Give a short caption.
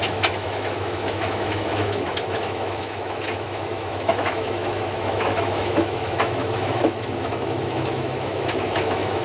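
Hotpoint Futura HF8B593 front-loading washing machine's drum tumbling wet laundry in water, with a steady motor hum under the swish of water and cloth and frequent light clicks. These are the heating tumbles of the Cotton 90 programme, as the wash water slowly heats toward 90 °C.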